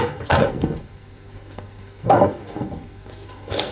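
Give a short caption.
Kitchen clatter of pots, pans and lids being handled on a stovetop: a handful of separate knocks and clinks.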